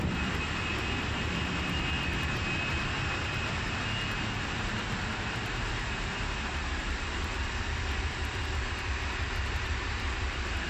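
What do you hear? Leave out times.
Steady, loud drone of a ship's engine room.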